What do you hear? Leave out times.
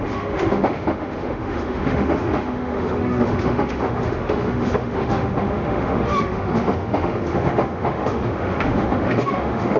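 Running noise heard inside a JR West 117 series 300-subseries electric train's motor car (MoHa 116) moving between stations. Wheels and traction motors give a steady rumble, with the clickety-clack of the wheels over rail joints.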